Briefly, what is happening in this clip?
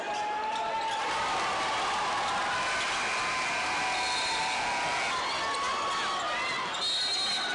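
Basketball game sounds in a reverberant gymnasium: a crowd shouting and cheering over many overlapping voices, with a basketball bouncing on the court.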